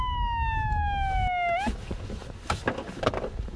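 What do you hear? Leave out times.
A single siren wail that rises quickly, holds.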